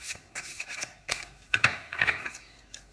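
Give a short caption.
A large deck of oracle cards being hand-shuffled.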